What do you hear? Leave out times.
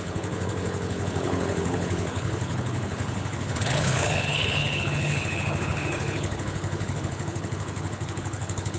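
Scooter engine idling steadily.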